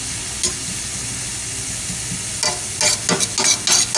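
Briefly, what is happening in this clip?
Chopped onions and garlic sizzling in butter in a stainless steel skillet as they cook down. A metal slotted spoon stirs them, clicking and scraping against the pan in spells with short pauses between.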